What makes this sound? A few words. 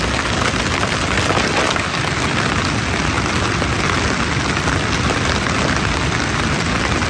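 rain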